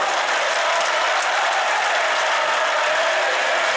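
Large football crowd cheering and applauding, a loud, steady wall of noise from the stands.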